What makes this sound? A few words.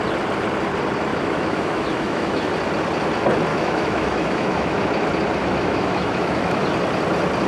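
truck engine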